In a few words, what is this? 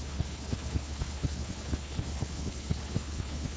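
electrical hum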